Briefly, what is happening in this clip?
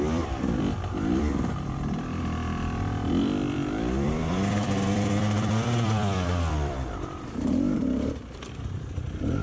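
Dirt bike engine revving in repeated short bursts as it climbs a rocky, steep trail, its pitch rising and falling with the throttle.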